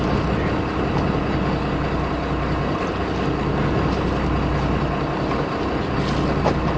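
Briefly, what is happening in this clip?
Sportfishing boat's engine running steadily under a constant wash of wind and water noise, with gusts buffeting the microphone now and then.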